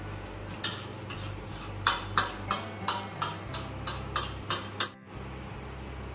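Metal cutlery clinking and scraping against a plate: about a dozen sharp taps, roughly three a second, stopping about five seconds in, as the last of the food is scraped up.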